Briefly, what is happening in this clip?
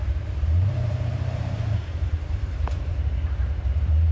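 Off-road truck's engine revving in about four repeated surges, rising and falling, as the truck works its way through deep snow.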